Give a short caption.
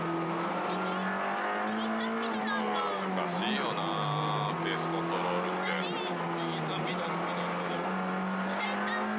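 Honda Integra Type R (DC2) rally car's 1.8-litre four-cylinder VTEC engine, with a 5Zigen exhaust manifold and Fujitsubo muffler, heard from inside the cabin at full stage pace.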